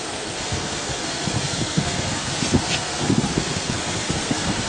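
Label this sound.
wind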